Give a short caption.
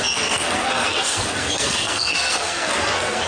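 Table tennis balls clicking off bats and the table in quick rallies, many short sharp ticks, with more ball bounces from neighbouring tables, echoing in a large sports hall.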